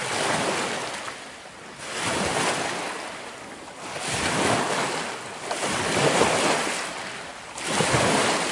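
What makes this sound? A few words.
waves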